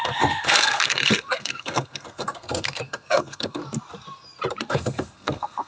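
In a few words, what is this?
rooster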